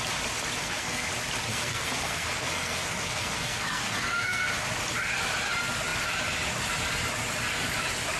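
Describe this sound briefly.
Steady outdoor background noise.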